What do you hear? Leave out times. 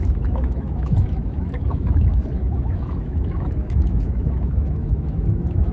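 Small waves lapping and splashing against shoreline rocks, with wind noise on the microphone.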